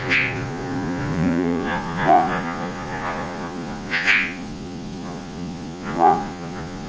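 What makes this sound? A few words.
clicker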